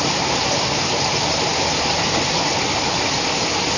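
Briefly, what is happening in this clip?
Running water in a koi pond: a steady, even rush and trickle of flowing water.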